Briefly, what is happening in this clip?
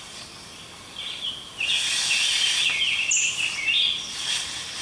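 Woodland songbirds singing, a dense run of short chirps and trills that carries on throughout.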